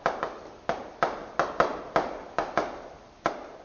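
Chalk writing on a chalkboard: about a dozen short, sharp taps at an irregular pace, two or three a second, as the chalk strikes and strokes the board.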